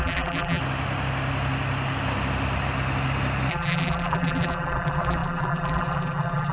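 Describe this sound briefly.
Four Allison T56 turboprop engines of a Lockheed P-3C Orion droning with a steady low propeller hum, growing louder as the aircraft comes in to land.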